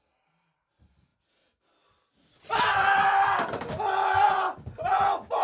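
A person screaming in three or four long, held cries that start about two and a half seconds in after near silence. The screams end with a sudden sharp bang just before the end.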